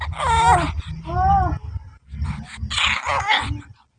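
Week-old puppies whimpering: a long cry that wavers in pitch, a shorter cry that rises and falls, then a rougher, noisier cry near the end.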